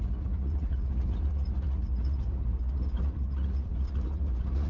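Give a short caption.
Volkswagen Kombi van driving up a rough dirt road: a loud, steady engine and road rumble with continuous rattling and clattering.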